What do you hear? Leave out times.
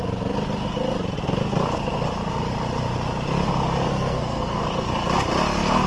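Off-road dirt bike engine running as it is ridden over a rough gravel trail, revs rising and falling with the throttle.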